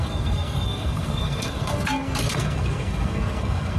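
A metal spatula clicks and scrapes a few times against a hot dosa griddle around the middle, over a steady low rumble.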